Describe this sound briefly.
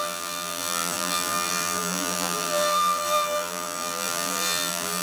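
CNC router spindle running with its bit milling a relief carving into a wooden board: a steady whirring hiss of cutting, with a short whine that comes and goes several times as the bit moves through the wood.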